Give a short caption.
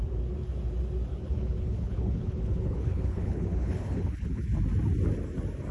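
Inboard engines of a custom Carolina sportfishing yacht running at low speed as it is manoeuvred to dock, with propeller wash churning the water and wind buffeting the microphone.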